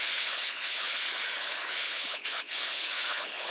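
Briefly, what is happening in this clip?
Double-action airbrush spraying paint in short passes while shading.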